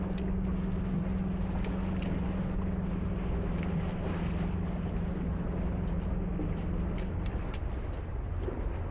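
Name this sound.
engine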